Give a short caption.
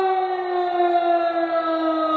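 A siren wailing in several tones at once.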